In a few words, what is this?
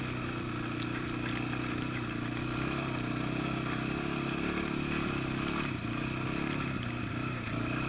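vehicle engine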